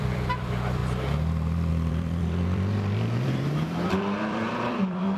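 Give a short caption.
Ferrari 458 Spider's 4.5-litre V8 idling steadily.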